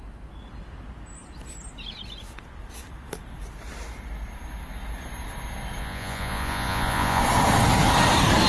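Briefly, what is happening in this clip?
Train noise from high-speed trains on the line.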